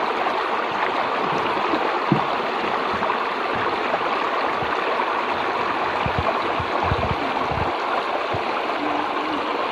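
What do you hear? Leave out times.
A shallow, rocky stream babbling and rushing over stones and pebbles: a steady, even splash of moving water.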